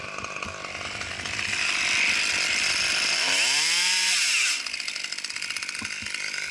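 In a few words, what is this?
chainsaw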